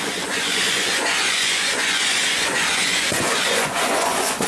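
Blow lamp hissing steadily as it is played over the wet epoxy clear coat on a balsa crankbait to pop the bubbles. From just past three seconds in, a run of sharp clicks and knocks.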